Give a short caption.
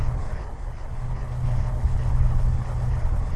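Steady low drone of a Beechcraft G58 Baron's twin six-cylinder piston engines and propellers, heard inside the cockpit under approach power on short final.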